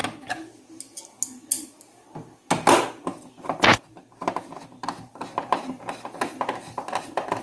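Hand screwdriver driving screws into a TV's plastic back cover: small rapid clicks and scraping as the screws turn, with two sharp knocks about two and a half and three and a half seconds in.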